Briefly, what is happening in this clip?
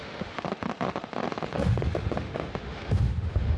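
Fireworks display: aerial shells bursting overhead, with long runs of rapid crackling and several heavier bangs.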